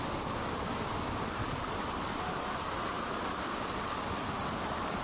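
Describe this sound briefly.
Heavy rain and muddy runoff rushing down a road: a loud, steady wash of water noise.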